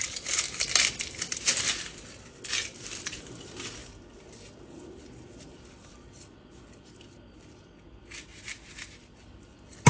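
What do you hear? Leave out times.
Kitchen handling sounds.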